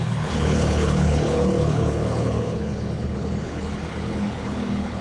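Broth hissing as it heats in a pan of freshly fried shallots, with a wooden spatula stirring. A steady low hum runs underneath.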